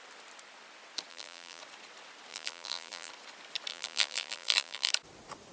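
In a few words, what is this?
air box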